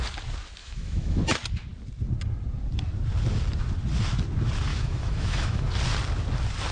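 Wind buffeting the microphone, with rustling steps through dry grass and cattails. One sharp crack sounds about a second in, followed by two fainter ticks.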